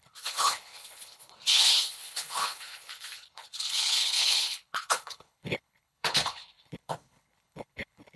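Whole dried corn kernels rattling as they are poured from a cup through a plastic funnel into a flannel pouch, in a few separate pours. These are followed by a few sharp knocks.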